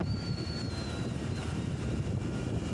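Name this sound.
vehicle wind noise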